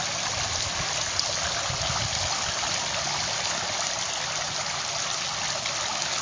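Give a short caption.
Steady rush of running water, like a stream flowing past.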